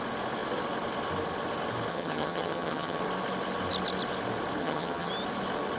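Wheeled excavator's diesel engine running steadily while the machine digs and swings its bucket: an even engine hum with a constant wash of noise.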